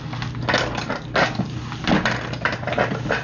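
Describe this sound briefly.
Irregular metal clinks, knocks and scrapes of pliers gripping and turning the brass pipe fittings on top of a small electric water heater, with several sharper clanks.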